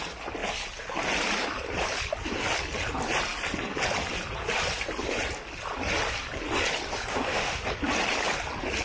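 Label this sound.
footsteps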